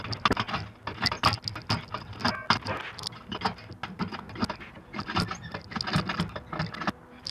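Irregular metallic clanks, knocks and rattles as a sheet-metal brake hanging in lifting slings from an engine hoist is handled and moved.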